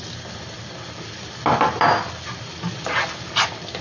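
A spatula stirring a thick tomato sauce in a frying pan, knocking sharply against the pan twice a little before halfway, then lighter taps and scrapes.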